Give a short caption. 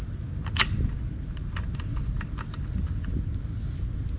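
Scattered light clicks and ticks of small 5 mm screws and a hand tool being handled at a Sea-Doo jet pump housing.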